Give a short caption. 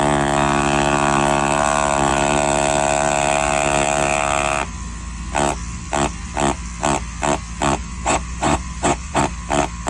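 Mast Archer rotary tattoo pen fitted with a ballpoint cartridge.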